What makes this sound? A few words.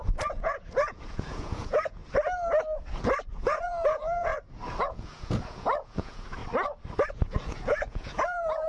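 dog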